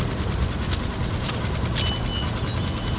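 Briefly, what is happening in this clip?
Small outboard motor of a micro skiff running steadily, a low even drone, with faint light clicks over it.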